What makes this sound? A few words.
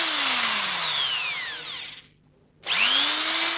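electric drill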